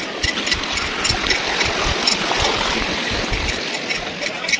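A shallow stream running over rocks, a steady rushing hiss, with irregular clicks of footsteps on stones.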